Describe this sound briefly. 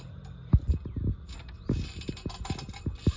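Ninja obstacle rings and cane grips rattling and knocking on their metal hangers and steel pipe bar as a climber swings between them. The sound is a string of irregular sharp knocks and clinks.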